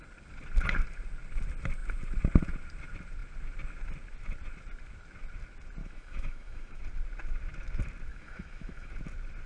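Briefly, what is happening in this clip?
Mountain bike riding down a dirt trail, heard from an action camera on the bike: a steady rumble of tyres and wind with knocks and rattles as the bike hits bumps.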